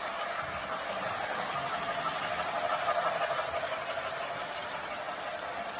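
1920s tinplate toy freight train running past on metal track: a steady clattering rumble of wheels on rail and running gear, loudest about two and a half seconds in as the cars pass close, then easing off.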